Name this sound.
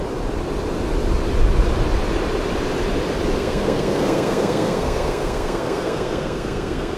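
sea waves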